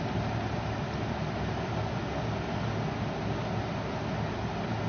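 A thin, high, teapot-like whistle from the piezo-element coil device, which sings at the function generator's drive frequency. The pitch rises slowly as the frequency is turned up, then holds steady near the end.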